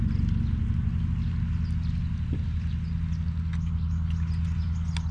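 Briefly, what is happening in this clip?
An engine running steadily at low speed, a low hum with a fast pulsing beat.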